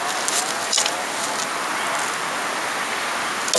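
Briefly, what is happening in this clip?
Wooden arrows clicking and knocking as one is pulled from a back quiver and nocked on a Falco Storm traditional bow. There are a few light clicks early.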